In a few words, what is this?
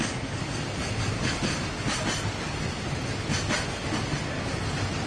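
freight train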